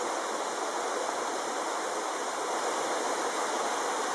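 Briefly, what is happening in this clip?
Steady rush of water from a mountain waterfall and rocky stream.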